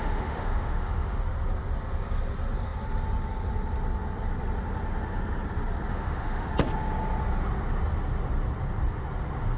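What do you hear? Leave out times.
Vehicle engines running over a steady background noise.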